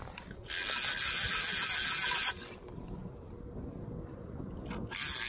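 Fly reel's click-and-pawl drag buzzing as a large hooked char is played: one long burst of about two seconds starting half a second in, and a short burst near the end, each starting and stopping abruptly.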